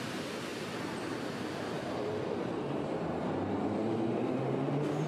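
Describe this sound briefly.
Metrowagonmash Class 81 metro train setting off from a station.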